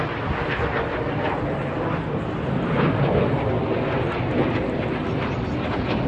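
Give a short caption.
Jet roar of a Red Arrows BAE Hawk T1's single turbofan engine as it flies a low display pass.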